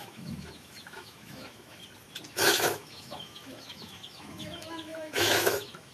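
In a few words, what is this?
eating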